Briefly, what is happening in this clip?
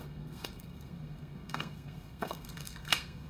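Plastic wrapping on trading-card packaging crinkling and tearing.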